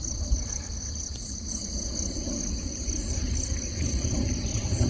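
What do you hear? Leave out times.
A steady, high-pitched insect chorus.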